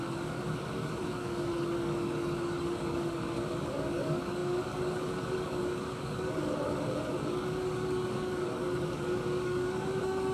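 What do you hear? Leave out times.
Ford F350 Super Duty dump truck running steadily while its raised dump bed is lowered.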